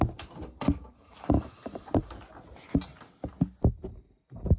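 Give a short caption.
Handling noise.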